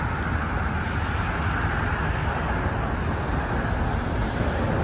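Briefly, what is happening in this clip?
Road traffic noise.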